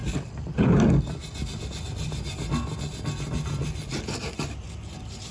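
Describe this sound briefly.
A hand brush scrubbing soil off a rough cast-aluminum anthill sculpture: a steady rasping rub, with several louder scrapes against the metal.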